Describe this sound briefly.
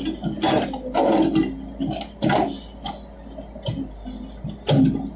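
Case backhoe loader digging soil with its rear bucket: irregular clanks and knocks, some in quick clusters, over a faint steady engine hum.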